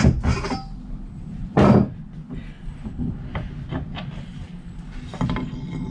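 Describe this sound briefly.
Metal being handled at a cast-iron bench vise.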